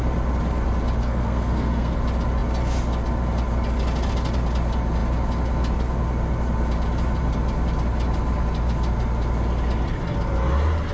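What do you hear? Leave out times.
Truck's diesel engine running steadily as the truck drives down the road, heard from inside the cab.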